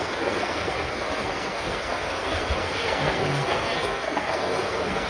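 Steady rushing noise of flowing river water over rocks, faint, with a few faint high chirps.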